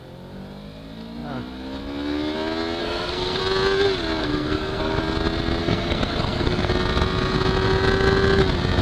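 Yamaha R3's 321 cc parallel-twin engine accelerating hard, the revs climbing for about four and a half seconds. After a quick upshift it pulls on steadily at high revs.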